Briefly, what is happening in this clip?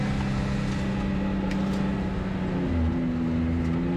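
Side-by-side UTV engine running under load, its note rising and falling several times with a few sudden jumps in pitch as the throttle is worked, over a heavy low rumble.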